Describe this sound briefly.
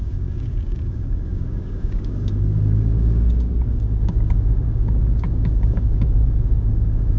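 Car driving, heard from inside the cabin.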